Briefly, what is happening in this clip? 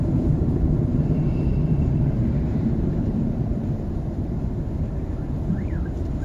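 Engine and tyre noise heard inside a car's cabin while it cruises on an expressway.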